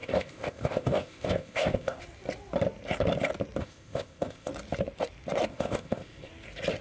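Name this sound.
spoon scraping pot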